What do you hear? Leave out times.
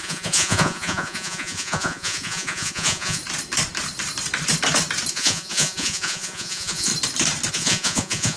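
A cat digging in cat litter inside a plastic top-entry litter box: a long run of quick, gritty scratches.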